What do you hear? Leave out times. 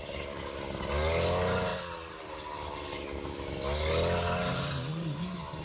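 Petrol brush cutter cutting standing wheat.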